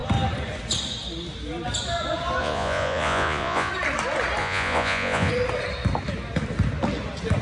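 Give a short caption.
A basketball bouncing on a gym floor, dribbled over and over in a run of sharp thuds, with brief sneaker squeaks on the court.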